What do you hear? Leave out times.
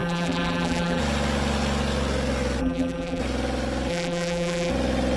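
Daihatsu CLMD 30 marine diesel engine running.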